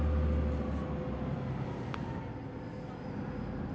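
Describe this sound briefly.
A train running, heard from inside the passenger carriage: a steady rumble with a motor whine.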